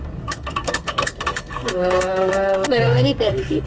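Hand-held spark gas lighter clicking repeatedly, several sharp clicks in about a second and a half, as it is used to light a gas stove burner.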